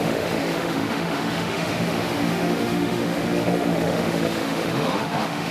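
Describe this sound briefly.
Engines of cars and motorcycles running steadily as they circle the vertical wooden wall of a well-of-death pit.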